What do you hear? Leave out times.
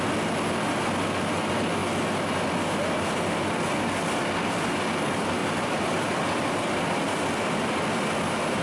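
Boat engine running steadily, with water rushing along the hull, heard from on board.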